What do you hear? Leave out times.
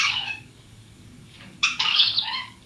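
A pair of Goldie's lorikeets calling while they play: a quick run of shrill, screechy chirps and squawks that sweep up and down in pitch.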